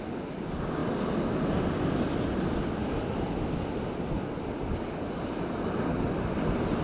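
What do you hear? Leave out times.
Ocean surf breaking and washing up a sandy beach, with wind buffeting the microphone.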